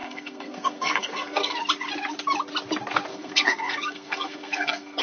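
Kitchen sounds during a meal: a steady low hum runs throughout, with frequent light clicks and clinks of dishes and utensils and short squeaky sounds scattered over it.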